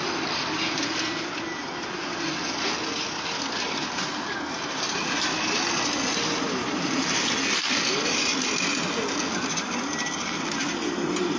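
Moving-head colour-wash lights running, their pan and tilt motors whining in short pitches that glide up and down as the heads swing. A single sharp click about seven and a half seconds in.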